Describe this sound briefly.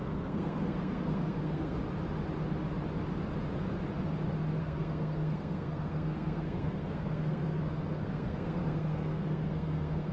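Steady low hum and rumble inside a Montreal Metro Azur (MPM-10) subway car.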